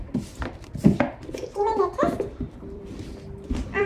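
Paperback books being set down and slid onto a wooden cabinet top, giving a series of irregular light knocks and taps.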